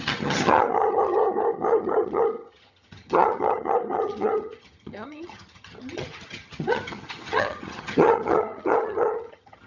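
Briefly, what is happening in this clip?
Huskies howling and whining in excited greeting.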